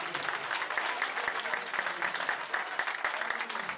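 A crowd applauding with many hands clapping fast and unevenly, with voices mixed in.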